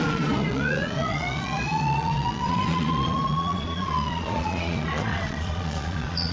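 Siren-like wailing tone: a brief falling sweep, then a slow rise over about three seconds and a slow fall. A short high chirp comes near the end.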